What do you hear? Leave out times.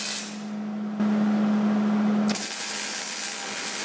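Electric arc welding on a steel truck frame rail: the arc hisses and crackles in a run of separate beads, about five.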